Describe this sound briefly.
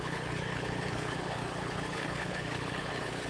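Engine of a REDVERG RD-SB60/950BS-E two-stage petrol snowblower, which has an American-made engine, running steadily under load while its auger churns and throws snow.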